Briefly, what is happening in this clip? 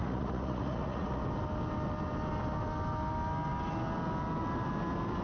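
BMW S1000RR's inline-four engine running at high highway speed, its note drifting slowly up and down in pitch, under heavy wind rush.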